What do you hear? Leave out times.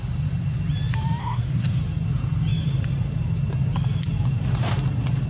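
Steady high-pitched insect drone over a low outdoor rumble.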